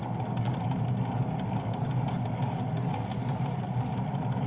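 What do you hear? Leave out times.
Steady rumble of wind and road vibration on a bicycle-mounted camera while riding.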